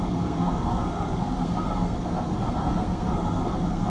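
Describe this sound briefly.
A steady, low rumbling drone with no rhythm or breaks, an ambient soundscape played through the theatre's speakers.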